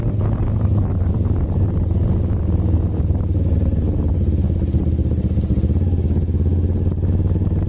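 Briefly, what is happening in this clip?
Kawasaki Ninja 250 carburettor model's parallel-twin engine running at a steady cruise while the bike is ridden, its pitch and level holding even.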